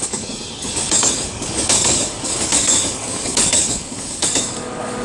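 Train wheels clattering over rail joints: five paired clacks, evenly spaced a little under a second apart, over a steady rolling rumble.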